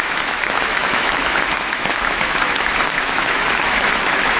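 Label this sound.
applause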